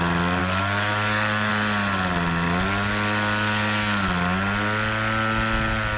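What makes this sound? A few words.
model airplane engine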